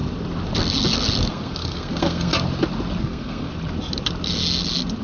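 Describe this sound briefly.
Boat engine running steadily at low trolling speed, with wind on the microphone and water noise.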